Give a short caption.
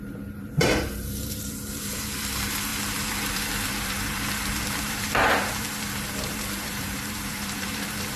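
Sandwich frying in a non-stick pan on a gas stove.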